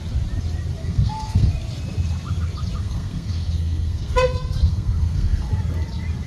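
Outdoor ambience: a steady low rumble with scattered faint bird chirps, and one short, high-pitched call with a strong buzzy edge about four and a half seconds in.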